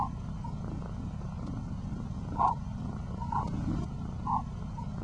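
Spacecraft radio emissions played back as sound: a steady low rumble with a few short, higher blips scattered through it.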